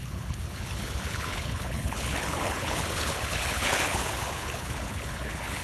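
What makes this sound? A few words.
waves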